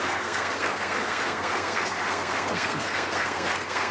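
Large seated audience applauding steadily: dense, even clapping from many hands.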